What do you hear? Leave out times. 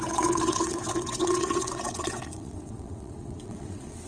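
Liquid TBE buffer being poured into a 250 mL plastic graduated cylinder, splashing, with a pitch that rises slightly as the cylinder fills.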